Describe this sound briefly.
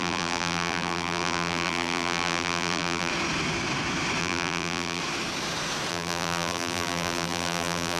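Steady jet noise from an Airbus A330-300 on the apron while a tug pushes it back.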